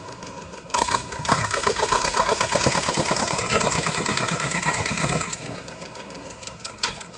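Sonalika DI 730 II tractor's diesel engine chugging with an even beat. About half a second in it grows louder and works harder for several seconds, then eases back to a lower level near five and a half seconds in.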